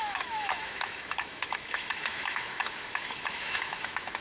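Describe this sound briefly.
Dolphins underwater.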